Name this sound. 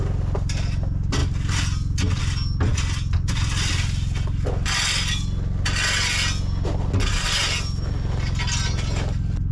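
pavers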